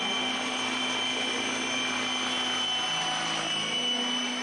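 Radio-controlled scale model helicopter flying, with a loud, steady, high-pitched whine that dips slightly in pitch about three and a half seconds in.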